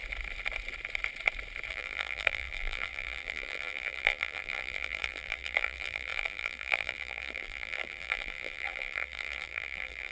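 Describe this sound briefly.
Underwater reef ambience picked up by a camera under water: a steady hiss with a constant crackle of short, sharp clicks scattered through it.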